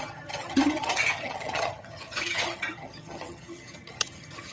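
Handling noise from a small TV circuit board and its wire-harness connector turned over in the fingers: irregular rustling and light clinks, with one sharp click a little after four seconds.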